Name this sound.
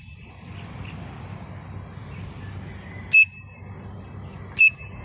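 pen cap whistle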